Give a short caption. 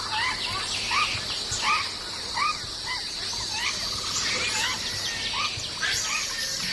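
Rainforest ambience: a steady high-pitched insect drone.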